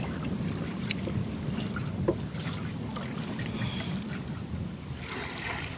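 Small fishing boat under way on open sea: a steady low rumble of the boat and water passing the hull, with a few faint ticks.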